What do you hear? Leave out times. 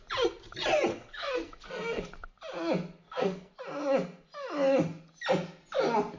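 Puppy whining and crying at a closed door after being left home alone.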